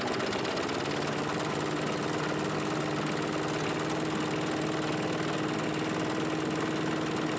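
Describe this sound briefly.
5 hp Briggs & Stratton single-cylinder engine on a walk-behind leaf blower catching on a pull of the starter rope and running steadily, with the blower fan's rush of air.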